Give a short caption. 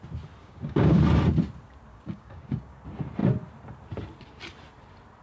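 Hollow plastic water butt and its plastic stand bumping and scraping as they are handled and set in place.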